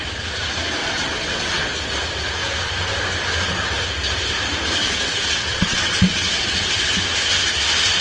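Big Thunder Mountain Railroad mine-train roller coaster running along its track with a steady rattle and clatter, and a few sharp knocks about five and a half seconds in and again near the end.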